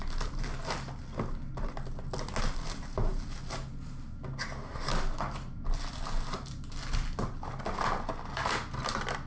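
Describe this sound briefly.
Hands opening a 2019-20 Upper Deck Allure hockey card box and tearing open its packs: irregular crinkling and tearing of pack wrappers and cardboard, with scattered sharp crackles.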